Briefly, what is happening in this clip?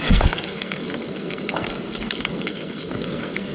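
Panko-breaded perch pieces deep-frying in oil in a camp pot: a steady sizzle dotted with many small pops and crackles.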